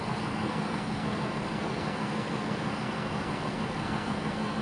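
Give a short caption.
Heavy diesel engines of mobile cranes running steadily during a tandem lift, a constant drone that does not change.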